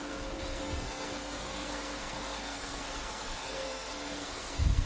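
Steady whirring hiss with a faint hum from a running bench drill press motor, with a few low thumps about four and a half seconds in.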